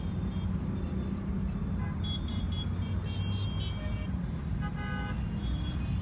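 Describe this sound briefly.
Heavy mixed city traffic at a road junction: buses, auto-rickshaws, motor scooters and cars run past in a steady rumble.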